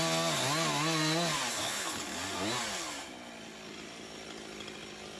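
Chainsaw running at high revs with its pitch wavering up and down, then falling back to a steady idle about three seconds in.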